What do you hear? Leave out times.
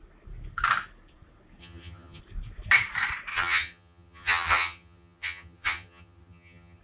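Kitchen dishes and metal utensils clinking and clattering in a series of separate knocks: a few single clinks early on.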